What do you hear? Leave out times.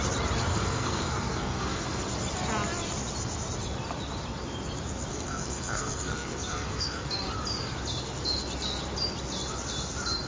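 Countryside ambience of crickets and other insects chirring in pulsing stretches, over a low rumble.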